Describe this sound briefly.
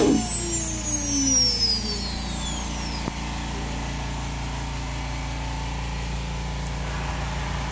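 CNC router spindle cutting aluminium with an end mill, a steady tone.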